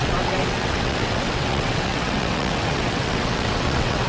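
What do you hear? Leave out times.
Muddy floodwater pouring over a low diversion dam's weir and churning below it, a steady rushing noise: the river in flood overtopping the dam.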